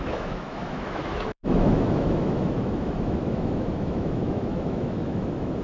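River water flowing, a steady even noise. It breaks off for a moment about one and a half seconds in and comes back louder.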